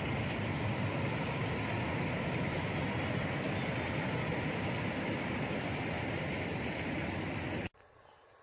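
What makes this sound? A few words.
train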